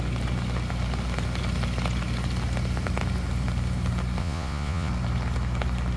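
Raindrops ticking irregularly on an umbrella, over a steady low hum.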